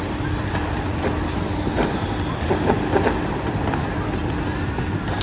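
Steady rumble of a busy street full of cars in traffic, with a faint steady hum. Scattered sharp pops, distant firecrackers, come a few times, one of them near the end.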